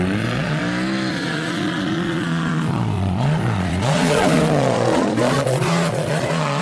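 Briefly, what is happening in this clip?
Mega truck's engine revving hard in long, held pulls that rise and fall.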